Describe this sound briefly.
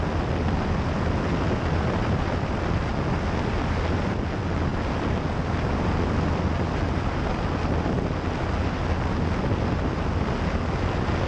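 Single-engine light airplane in flight: the piston engine and propeller give a steady drone under a heavy rush of wind over the microphone of a camera mounted outside on the wing.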